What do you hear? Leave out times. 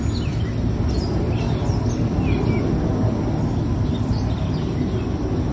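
Outdoor ambience: a steady low background rumble with faint, scattered bird chirps throughout.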